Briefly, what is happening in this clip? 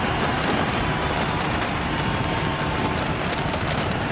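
Open roadster driving at speed: wind rushing and buffeting over the microphone, with engine and tyre noise underneath.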